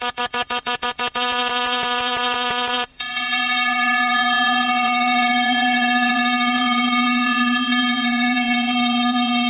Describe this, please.
Sound effects > Objects / House appliances
Christmas Tree LED Electromagnetic Field Recording #005
Electromagnetic field recording of a Christmas Tree LED (Light Emitting Diode). The pickup coil is placed on top of the LED and it's capturing part of the sequence where LEDs are turned on and off sequentially. At minute #0:22 the LEDs are again changing the intensity gradually. Electromagnetic Field Capture: Electrovision Telephone Pickup Coil AR71814 Audio Recorder: Zoom H1essential